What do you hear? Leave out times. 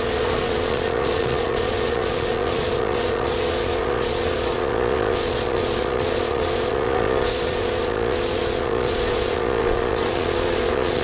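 Gravity-feed paint spray gun hissing as it sprays primer, in long passes broken by many brief pauses where the trigger is let off between strokes. A steady machine hum runs underneath.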